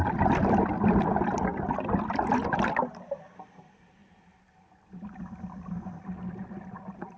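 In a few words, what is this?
scuba bubbles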